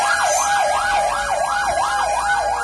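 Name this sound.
fire truck siren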